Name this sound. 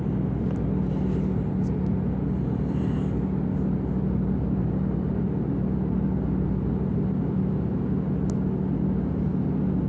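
engine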